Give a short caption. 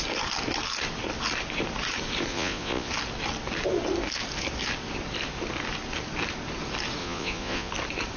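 Close-miked eating of fried breadcrumb-coated cheese sticks.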